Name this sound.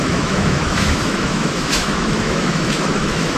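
ambient noise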